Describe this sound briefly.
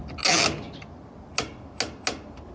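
Clockwork timer dial on a Hotpoint TDC32 tumble dryer being turned by hand, clicking through its steps: three quick clicks.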